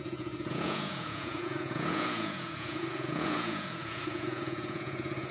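KTM RC 200's single-cylinder engine idling, its throttle blipped three times, the revs rising and falling back to idle each time.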